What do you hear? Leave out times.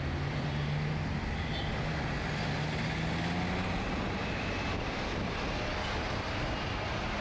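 Motorcycle engine running on the move under steady wind and road noise; the engine note rises and falls several times as the throttle changes.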